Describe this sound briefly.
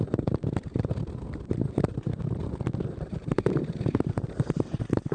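Ice skate blades scraping and rattling over rough, frost-covered natural ice, close to the microphone, with a dense crackle of small knocks. Wind buffets the microphone.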